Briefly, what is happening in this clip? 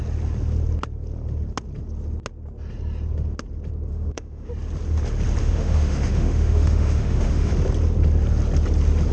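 Yamaha WaveRunner jet ski running slowly with water rushing and splashing along the hull as a marlin is towed alongside.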